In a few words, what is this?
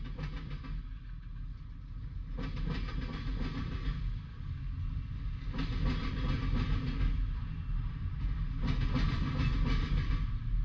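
freight train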